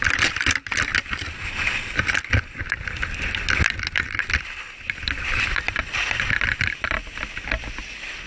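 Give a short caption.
Skis sliding and carving turns on snow.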